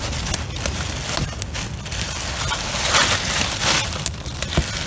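Plastic bag and aluminium foil rustling and crinkling as hands handle raw meat, with a few sharp clicks.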